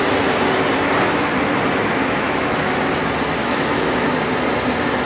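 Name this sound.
backhoe engine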